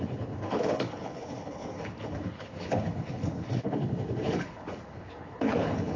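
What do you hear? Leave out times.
Skateboard wheels rolling on rough concrete, broken by a handful of sharp clacks as the tail pops and the board lands during flip tricks.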